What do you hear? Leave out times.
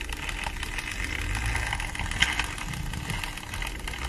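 Plastic and rubber objects handled and rubbed close to a microphone.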